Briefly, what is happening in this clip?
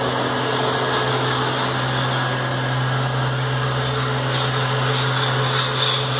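Spatula scraping excess wall texture off a freshly textured wall in repeated strokes, over a steady low hum.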